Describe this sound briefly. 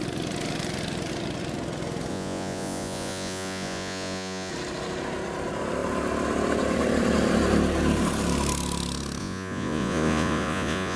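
Small engines of go-karts and mopeds running around an asphalt track, rising and falling in pitch as they rev and pass.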